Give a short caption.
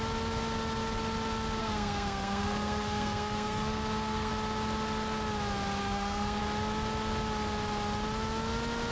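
Brushless electric motor and pusher propeller of a TBS Caipirinha flying wing in flight, heard from the onboard camera as a steady buzzing drone over a rush of wind.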